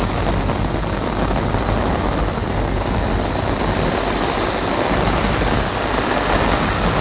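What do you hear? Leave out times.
Heavy rain drumming on a golf umbrella held just above the camera, with rain hissing on the wet street and wind noise on the microphone, steady throughout.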